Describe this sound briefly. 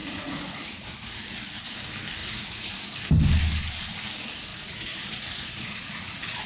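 Chicken sizzling steadily on an electric tabletop grill.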